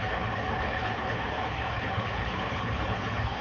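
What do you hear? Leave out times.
Ribbon blender running with an empty trough: the electric motor and gearbox turning the ribbon agitator make a steady mechanical drone with a constant whine.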